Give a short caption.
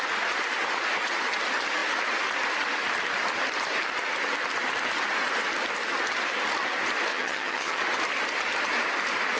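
Large crowd applauding, a dense, even clapping that holds steady without a break.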